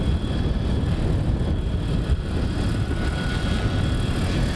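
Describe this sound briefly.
Large-scale radio-controlled Bell 206 JetRanger model helicopter flying past with a steady high whine that wavers slightly in pitch, over heavy wind buffeting on the microphone.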